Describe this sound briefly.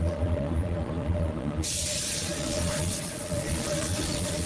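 DeVilbiss gravity-feed paint spray gun spraying base coat.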